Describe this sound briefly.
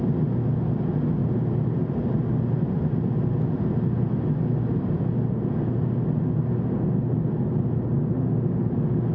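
Steady low drone of a jet airliner in flight, heard inside the cabin: engine and airflow noise.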